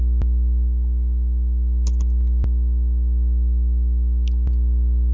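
Steady low electrical hum with a few faint mouse clicks, about two seconds apart.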